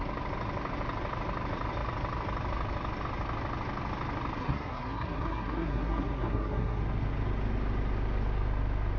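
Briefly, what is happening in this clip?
Scania truck's diesel engine running, a steady low drone.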